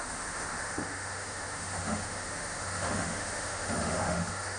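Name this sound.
truck engine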